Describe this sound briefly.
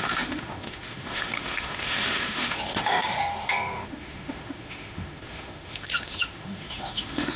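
Domestic chickens clucking amid a long run of short, high chirps.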